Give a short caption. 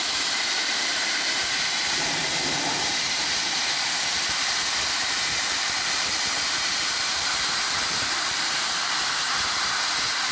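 Wet abrasive blasting nozzle spraying a water-and-grit mix under compressed air against rusty steel, stripping it to bare metal: a steady, loud hiss.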